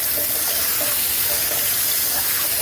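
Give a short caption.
Water running steadily from a bathroom sink tap into the basin.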